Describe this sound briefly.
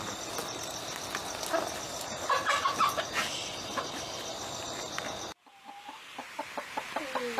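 Battery-caged laying hens over a steady hum.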